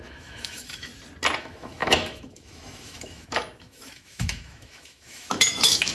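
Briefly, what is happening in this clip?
Metal tools clinking and knocking on motorcycle rear-axle hardware as a socket and breaker bar work the axle nut loose: scattered sharp metallic taps.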